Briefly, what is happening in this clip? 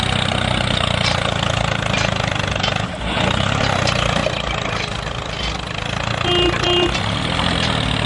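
Toy remote-control excavator giving off a steady engine-like running sound as it tracks forward and swings its boom.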